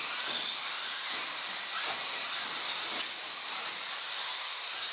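Radio-controlled off-road model cars racing on a carpet track: a steady, dense whir of small electric motors and tyres, with several high motor whines rising and falling as the cars accelerate and brake.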